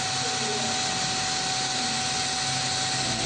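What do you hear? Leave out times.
CNC router spindle turning a quarter-inch two-flute end mill at 15,000 rpm as it cuts aluminium plate, a steady machining noise with a pitched whine, over the hiss of compressed-air mist coolant.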